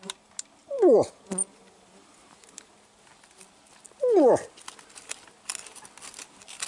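Two short grunts from a rutting bull moose, each falling steeply in pitch, about three seconds apart.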